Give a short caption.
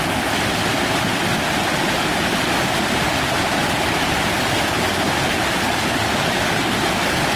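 Small stream at a lake outlet cascading over rocks, a steady rushing and splashing of water.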